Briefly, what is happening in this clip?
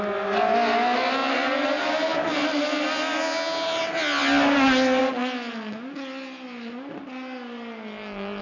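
Race-prepared Fiat 127's small four-cylinder engine driven hard, its revs climbing and dropping again and again as it accelerates, brakes and shifts through a cone slalom.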